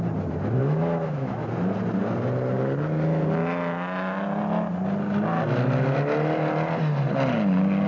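Off-road race vehicle engine revving under load, its pitch rising and falling several times, with a long climb about halfway through and a sharp drop near the end. A short knock comes just before the end.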